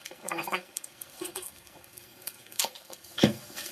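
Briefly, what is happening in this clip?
Pizza being chewed close to the microphone.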